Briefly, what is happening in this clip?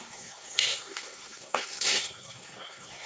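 Stainless-steel dishes and bowls being scrubbed by hand in a steel sink, with irregular sharp clinks and knocks as the pieces strike each other and the sink.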